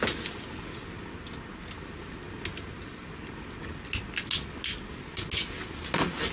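Light metallic clicks and ticks of pliers and small steel parts being fitted on the shaft of a Vespa primary gear. A few come early, then a quick cluster of sharp clicks about four to six seconds in.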